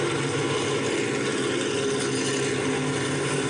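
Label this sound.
race car engines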